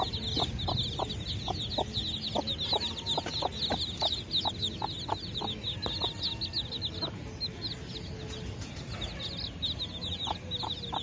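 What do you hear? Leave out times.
Many desi chicks peeping continuously.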